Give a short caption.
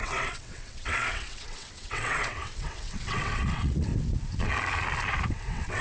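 Borzoi carrying a stick in its mouth right at the microphone: irregular breathing and mouthing sounds, over low rumbling and knocking from the stick jostling the camera.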